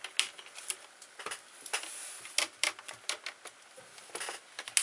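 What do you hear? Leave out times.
Plastic screen bezel of a Dell Studio 1555 laptop being pried off by hand, its snap clips popping loose in a long run of irregular clicks and cracks.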